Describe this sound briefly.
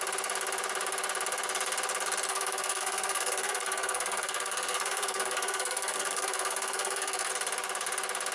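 Cine film projector running steadily, with a constant mechanical hum and a thin high whine.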